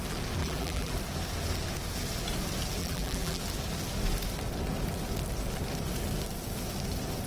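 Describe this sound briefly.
Pork belly, aged kimchi and onions frying in their fat on a hot griddle plate, a steady sizzle.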